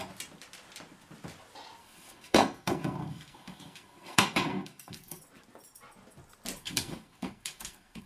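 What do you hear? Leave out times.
A large dog moving about with a long cardboard tube over its head: irregular hollow knocks and scrapes as the tube bumps the floor and furniture.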